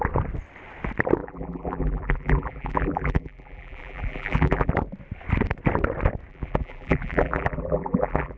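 Pool water churning, bubbling and splashing as swimmers thrash close by, heard muffled from underwater in an irregular jumble of gurgles and sloshes.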